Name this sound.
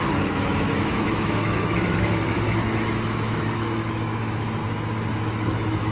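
diesel engine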